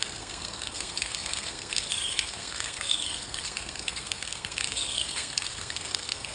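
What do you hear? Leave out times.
Rain falling and dripping, a steady crackle of many small drops.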